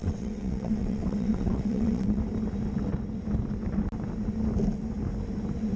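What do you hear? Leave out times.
Steady wind rushing over a bike-mounted camera's microphone, mixed with tyre and road noise from a road bicycle riding at racing speed in a pack, under a constant low hum.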